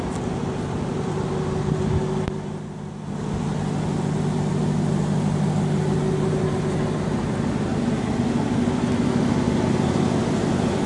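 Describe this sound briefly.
Steady machine hum with a constant tone over outdoor noise.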